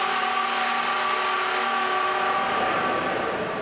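Long, steady blast of an arena horn, one held pitch with several overtones, fading out in the last second or so.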